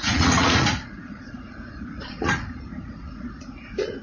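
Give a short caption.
Stainless-steel dishwasher cover panel being handled.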